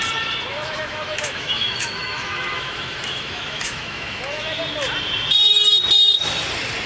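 Busy city traffic ambience with distant voices and horns, broken just past the middle by a loud vehicle horn blast lasting about a second.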